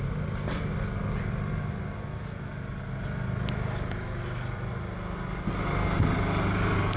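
Arctic Cat Wildcat 1000's V-twin engine idling steadily through its stock muffler, a little louder past the middle as the exhaust comes close.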